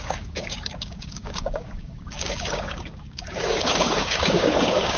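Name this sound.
water splashing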